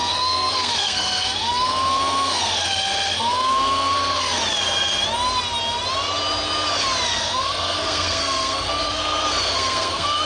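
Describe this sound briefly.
Handheld electric drill spinning a chamfering bit, breaking the edges of the holes in a cast iron A-series cylinder head.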